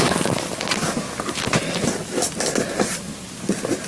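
A cardboard shipping box being cut and opened by hand: scattered light clicks and crackles, sparser near the end.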